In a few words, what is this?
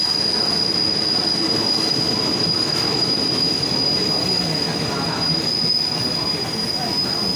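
passenger train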